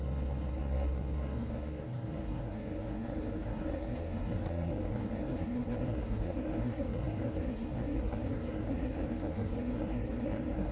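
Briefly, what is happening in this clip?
Fire engine's diesel engine running steadily at idle, heard from inside the cab, with a strong deep hum.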